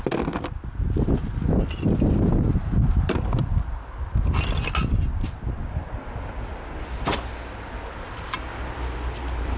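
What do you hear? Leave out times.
Rummaging in a wheeled waste bin: plastic bags and cardboard boxes rustling and crinkling as they are handled, with scattered sharp clicks and knocks of items being moved.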